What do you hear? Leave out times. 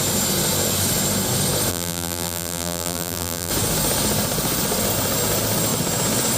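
Single-engine turbine helicopter running on the ground with its main rotor turning: a steady, loud rotor and engine noise with a thin, high turbine whine over it.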